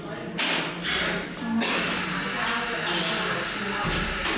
Bergmannstr., Werderscher Kirchhof, Berlin - inside cafe ambience
Sunday afternoon at Cafe Strauss, ambience inside cafe. The atmosphere within the cafe is quite special, it's located within the cemetery building, reminding on a chapel.
(Sony PCM D50, Primo EM172)